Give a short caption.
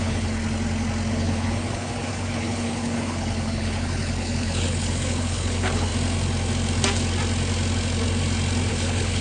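Bobcat mini excavator's diesel engine running steadily.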